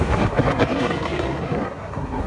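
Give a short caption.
Wind buffeting the microphone in a small open motorboat running at speed, with rushing water and spray off the hull and the motor's steady hum underneath.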